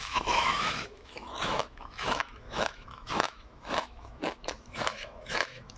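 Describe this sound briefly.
Close-miked eating of a hard, crunchy treat: a dense run of crackling crunches from chewing.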